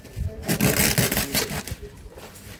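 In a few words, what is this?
stone scraping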